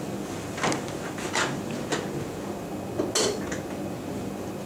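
Handling noise from a handheld OTDR and plastic containers being moved about on a tabletop: a few short clicks and knocks, the loudest about three and a half seconds in.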